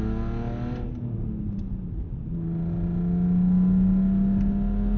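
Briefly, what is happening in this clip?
BMW E46 330xi's 3.0-litre straight-six with eBay headers and a muffler delete, heard loud inside the cabin while driving: the exhaust note climbs in pitch as it pulls, falls away at each gear change or lift, and holds steady between, several times over.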